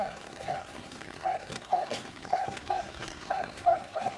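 Pack of beagles giving tongue on a rabbit track: a string of short, evenly paced chop barks, about two or three a second. Rain patters steadily underneath.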